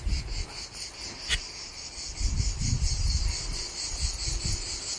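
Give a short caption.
Insects chirring in a dense, high, finely pulsing drone, with intermittent low rumbles underneath.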